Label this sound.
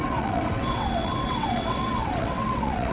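siren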